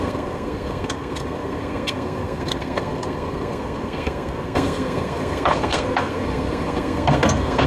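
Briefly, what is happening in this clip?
A wood-foam venetian blind being fitted into no-drill hook brackets: handling clicks, knocks and light rattles of the headrail and slats.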